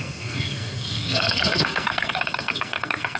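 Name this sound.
white stork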